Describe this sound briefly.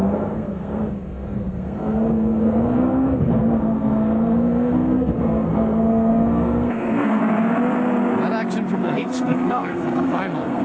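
Engine of a small rallycross hatchback heard from inside the cockpit, revving up and down as the car is driven hard through corners and gear changes.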